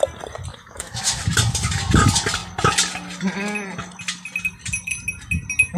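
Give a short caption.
Goats bleating.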